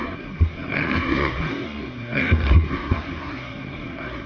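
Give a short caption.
Yamaha YZ250F's single-cylinder four-stroke engine revving up and falling off again and again as the throttle is worked around the track, with scattered sharp knocks and clatter as the bike hits bumps and landings. Rushing noise comes and goes in the faster stretches.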